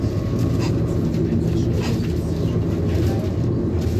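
Interior running noise of a Stadler FLIRT 2 electric multiple unit at speed: a steady low rumble of wheels on the track, with a few faint ticks.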